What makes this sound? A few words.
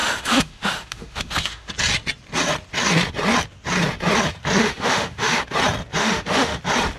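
bucksaw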